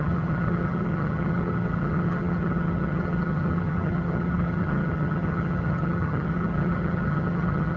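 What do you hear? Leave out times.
Steady machine hum with a constant low tone and a fainter, higher whine.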